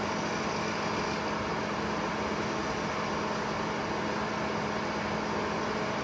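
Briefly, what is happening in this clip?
Lane No. 1 circular sawmill running steadily under power, with a steady hum.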